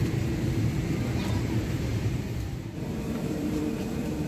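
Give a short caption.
Cabin ambience of a Boeing 747 parked for boarding: a steady low hum with faint passenger voices.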